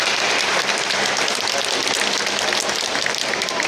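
Audience applauding: many hands clapping in an irregular patter that builds through the middle and thins out near the end.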